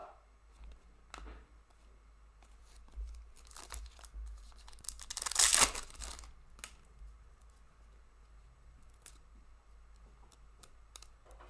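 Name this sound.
card pack wrapper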